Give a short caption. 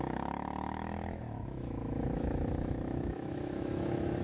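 Quad bike (ATV) engine running under way on a dirt road.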